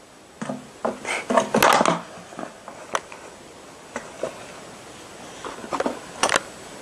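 Empty plastic water bottle crackling and crinkling as a puppy paws and mouths it, in irregular sharp crackles that are loudest about one and a half seconds in and again near the end.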